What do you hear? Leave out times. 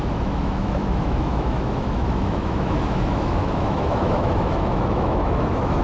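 Steady road traffic noise from cars driving on a rain-wet street, swelling and fading a little as vehicles pass.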